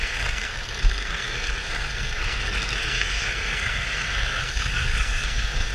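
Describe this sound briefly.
Drift trike rolling fast down asphalt: a steady scraping hiss from its PVC-sleeved rear wheels sliding on the pavement, with wind rumbling on the helmet-mounted camera.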